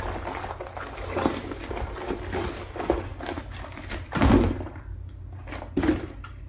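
Deflated vinyl exercise ball being unfolded and handled on a tabletop: irregular rustling and crinkling of the plastic skin, with a dull thump about four seconds in and a couple of lighter knocks after it.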